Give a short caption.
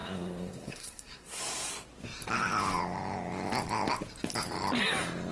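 A dog growling in a play-fight with a cat.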